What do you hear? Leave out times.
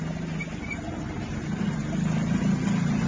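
Motorcycle engine running while riding, with wind rushing over the microphone. The engine hum swells and eases several times as the throttle changes.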